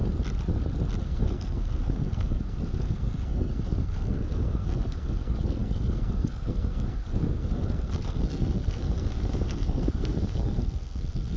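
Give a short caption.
Wind rushing over the microphone of a moving road bike: a steady low rumble.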